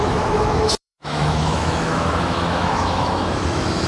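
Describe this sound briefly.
Road traffic on a busy city street: cars and motorcycles running and passing in a steady din.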